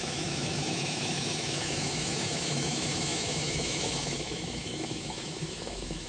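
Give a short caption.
Water sounds around an unglazed clay pot being seasoned in a pan of water on the stove.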